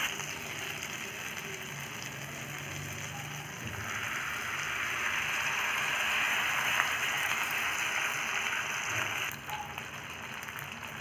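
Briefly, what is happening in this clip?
Tandoori-marinated chicken legs sizzling as they go into hot oil and butter in a frying pan.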